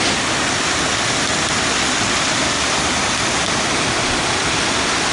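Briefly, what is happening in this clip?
A steady, even rushing noise.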